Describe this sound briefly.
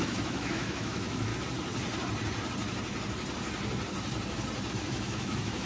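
LB-160 automatic fresh-meat slicing machine running with its conveyor belt moving: a steady mechanical noise, heaviest in the low range.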